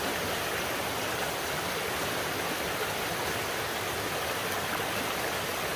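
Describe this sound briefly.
Steady rushing sound of flowing water, even and unbroken throughout.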